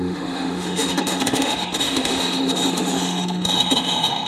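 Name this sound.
wooden stick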